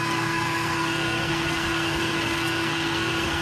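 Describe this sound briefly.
Metal lathe running steadily as it turns a shaft under flood coolant: an even machine hum with a few held tones.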